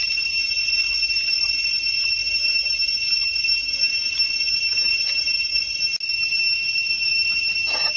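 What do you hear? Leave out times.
Steady, loud, high-pitched drone of insects in the forest, unbroken throughout.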